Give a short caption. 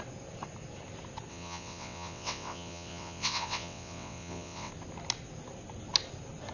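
Sharp, irregular plastic clicks and taps from an action camera being fitted into and handled in its clear plastic housing and mount.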